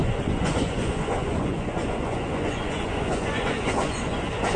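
Furano-Biei Norokko train heard from on board at speed: a steady running noise of wheels on rails, with a couple of sharper knocks from the track.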